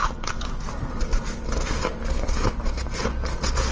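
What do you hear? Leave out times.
Close-miked biting and chewing of packed shaved ice: a continuous stream of crisp crunches and crackles over a steady low hum.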